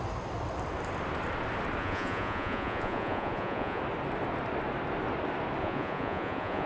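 Steady rushing noise with no clear pitch or rhythm.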